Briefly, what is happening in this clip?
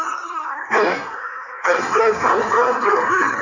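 Irish Red and White Setter howling over and over. Each long howl starts abruptly and slides down in pitch, with softer wavering tones in the pauses between howls.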